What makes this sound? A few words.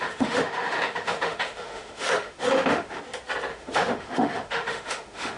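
knife scraping wood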